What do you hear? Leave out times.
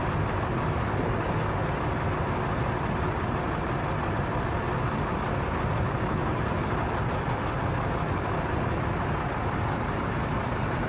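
The International 4700 truck's 7.3-litre V8 turbo diesel runs steadily, powering the aerial lift's hydraulics while the boom is raised and swung.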